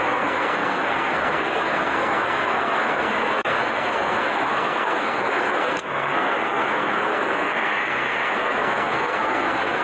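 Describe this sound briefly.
Shallow mountain stream rushing steadily over rocks and small cascades.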